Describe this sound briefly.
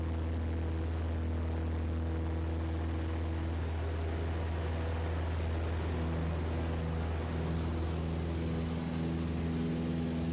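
Single-engine light aircraft's propeller engine running steadily at high power during the takeoff and initial climb, heard from inside the cockpit.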